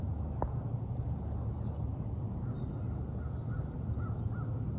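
Outdoor ambience: a steady low rumble with faint distant bird calls, a short run of them a little after two seconds in, and one faint click near the start.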